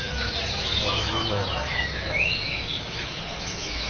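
Caged rosella parrots giving short, repeated chirping calls over a steady low background rumble.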